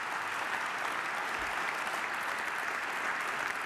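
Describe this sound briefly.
Audience of dancers applauding, a dense and steady clapping.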